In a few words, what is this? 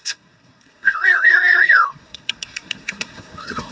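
puppies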